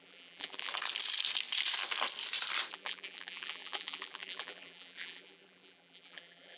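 A Topps Gallery baseball card pack wrapper being torn open and crinkled by hand, loudest for about two seconds, then tapering to fainter rustling.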